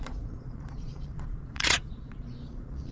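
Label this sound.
camera shutter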